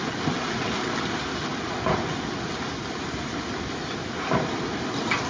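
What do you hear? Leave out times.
Steady hiss of outdoor background noise, with a few short, faint clicks or knocks scattered through it.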